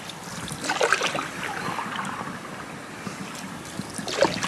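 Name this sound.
canoe paddle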